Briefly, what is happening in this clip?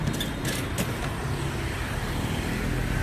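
Road traffic: engines running with a steady low hum and a wash of traffic noise.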